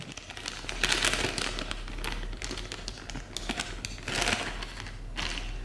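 A small clear plastic bag crinkling as it is handled and pressed flat, in several irregular bursts, the loudest a little over a second in and again about four and a half seconds in.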